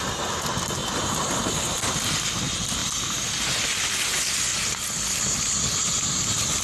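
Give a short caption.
Open fire of twigs and sticks burning under a banana-stem parcel, crackling with many small sharp pops.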